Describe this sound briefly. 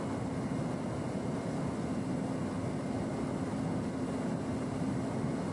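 Electric motor and propeller of a ParkZone RC Spitfire model in flight, picked up by its onboard camera: a steady whine over rushing air.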